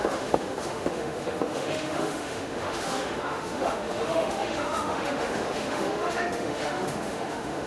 Alexanderplatz - subway, steps
Berlin, Alexanderplatz, sunday evening, subway U5/U2, stairs and steps
Berlin, Germany, December 2009